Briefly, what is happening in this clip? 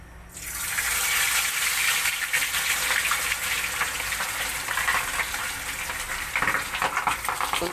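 Whole stuffed milkfish frying in hot oil in a stainless steel wok.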